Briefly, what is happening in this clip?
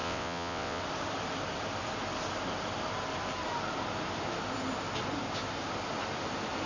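Running noise inside a CSR Qingdao Sifang SFM04 subway car as the train pulls into a station and slows: a steady rumble and hiss.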